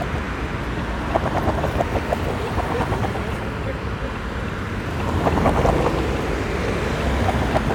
One of the busiest corners in Berlin. Trams rumble and clatter heavily across steel rails, tyres flap rhythmically over the tram tracks, cyclists pass in droves, pedestrians wait patiently. All movements are controlled by the lights that tick, red, yellow, green, directions, speeds and timings. It looks fluid, but is very disciplined. Almost everyone does exactly as expected. Impressive social/cultural agreement found less in other cities.
9 September 2021, 17:19